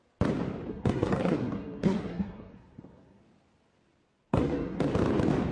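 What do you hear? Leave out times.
Aerial firework bursts from consumer firework batteries going off in quick succession.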